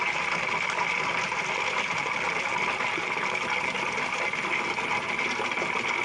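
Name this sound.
pouring water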